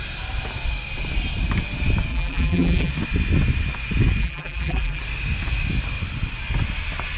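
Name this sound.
footsteps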